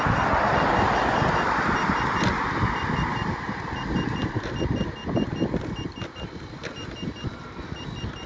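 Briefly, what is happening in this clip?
Wind rushing over the microphone of a moving electric unicycle, with runs of short high beeps that come and go throughout, typical of the wheel's speed warning.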